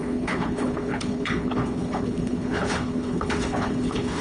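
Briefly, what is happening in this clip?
Newborn husky puppies stirring on a fleece blanket: scattered small clicks and soft rustles over a steady low hum.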